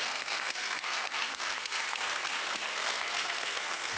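Studio audience applauding, dense and steady clapping.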